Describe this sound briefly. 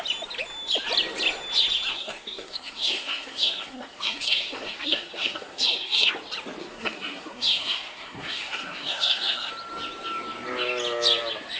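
Small birds chirping continually, with a few longer drawn-out, wavering calls from farm animals such as goats or fowl.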